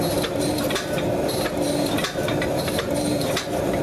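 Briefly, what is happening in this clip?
Forging press's power unit running steadily with a held hum while a hot damascus billet is pressed.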